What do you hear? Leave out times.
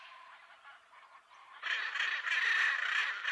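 Macaws squawking in repeated bouts of rapid calls, with short pauses between bouts.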